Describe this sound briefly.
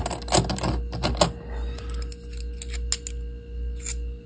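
Kennedy half dollars clicking and clinking against each other as they are handled and stacked by hand.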